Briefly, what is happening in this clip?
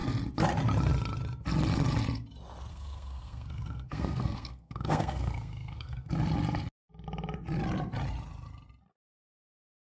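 Big-cat roaring.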